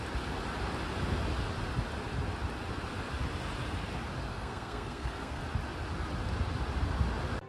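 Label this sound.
rushing noise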